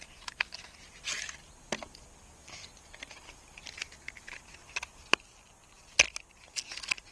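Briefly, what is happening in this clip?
Small cardboard spark plug boxes being opened and handled: scattered rustles and scrapes of card flaps, with several sharp clicks and taps spread through.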